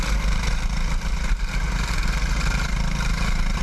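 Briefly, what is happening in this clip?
Racing go-kart's small single-cylinder engine running hard at race speed, heard from on board, with a constant low rumble underneath.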